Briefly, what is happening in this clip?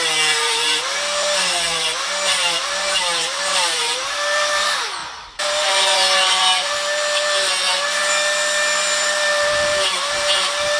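Angle grinder with a thin cutting disc cutting a perforated metal sheet: a loud whine that drops in pitch again and again as the disc takes the load of the cut.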